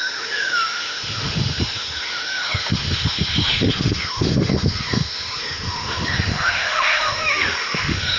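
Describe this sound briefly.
Outdoor waterside bird chorus: many small birds chirping and calling over one another, with repeated lower arching calls and a steady high hum.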